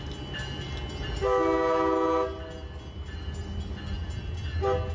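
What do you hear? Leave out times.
Amtrak Acela Express trainset approaching over a steady low rumble.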